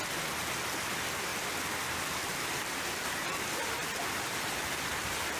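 Heavy rain pouring steadily onto waterlogged dirt ground and garden plants, a dense, even hiss.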